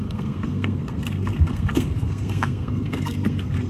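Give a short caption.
Twin 115 hp Evinrude E-Tec outboards idling with a low, steady hum, under irregular light clicks and knocks.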